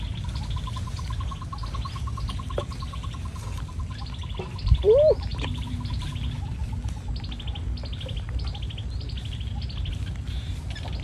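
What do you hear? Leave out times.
Small birds chirping and twittering in the trees over a low steady background rumble.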